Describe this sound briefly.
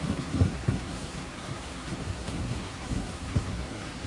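Steady heavy rain hiss with rolling thunder.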